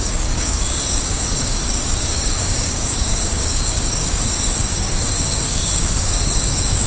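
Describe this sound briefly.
Insect chorus of steady, high-pitched trilling, with a low rumble underneath.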